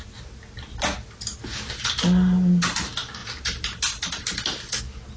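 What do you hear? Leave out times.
Typing on a computer keyboard: scattered, irregular key clicks.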